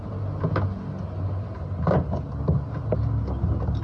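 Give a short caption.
Clicks, knocks and rattles of a washing machine's plastic body cover panel being worked loose and pulled off by hand, some in quick runs, over a low background rumble.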